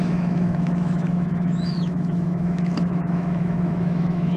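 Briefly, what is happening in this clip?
Small boat motor on a fishing kayak running steadily, a low, even drone that holds one pitch throughout.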